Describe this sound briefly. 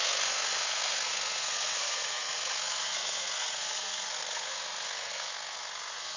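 Diesel walk-behind tiller running under load with a rapid, steady clatter as its rotating tines churn through the soil.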